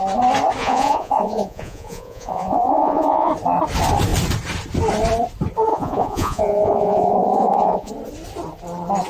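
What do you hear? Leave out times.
Brahma chickens clucking and calling, several birds overlapping, with a few longer held calls.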